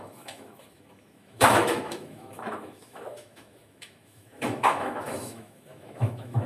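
Hard knocks and slams of foosball play, the ball and rods striking the table, ringing on in a hall. Two loud slams come about three seconds apart, with a few smaller thuds near the end.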